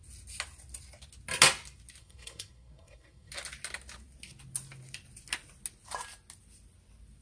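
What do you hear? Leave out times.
A metal spoon clinking against a small ceramic bowl and a stainless-steel mixing bowl while scallion oil is spooned out.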